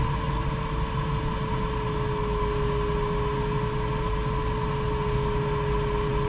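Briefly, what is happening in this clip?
Airflow noise of a sailplane in gliding flight, heard inside the closed cockpit, steady throughout.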